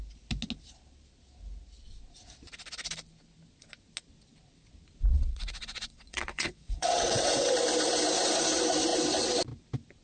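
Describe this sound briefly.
Hand tools working a hornbeam plane wedge: bouts of scraping strokes separated by pauses, some with a fast, rattling tick to them.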